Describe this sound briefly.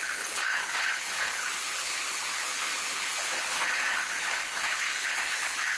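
LEGO Technic Great Ball Contraption modules and a battery-driven train running: a continuous plastic clatter of gears, levers and balls, full of small clicks.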